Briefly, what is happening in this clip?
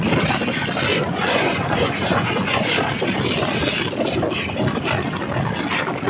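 Steady road, engine and wind noise of a moving vehicle driving at speed.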